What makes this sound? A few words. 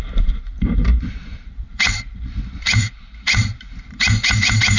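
airsoft gun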